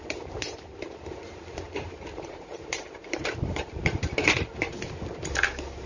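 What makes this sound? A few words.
side cutters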